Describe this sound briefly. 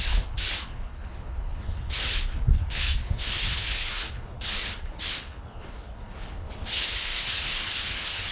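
Gravity-feed air spray gun on a compressed-air hose, its trigger pulled over and over.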